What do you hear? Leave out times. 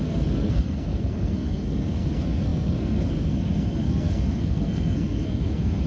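Cabin noise of a Boeing 737-500 taking off: its CFM56-3 turbofans run at takeoff power with a steady low rumble and a faint high whine above it, as the jet rolls down the runway and lifts off.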